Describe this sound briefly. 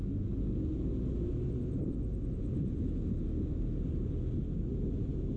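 Steady low rumble of wind buffeting a bicycle-mounted camera's microphone at riding speed, mixed with the engine of a city bus running close ahead.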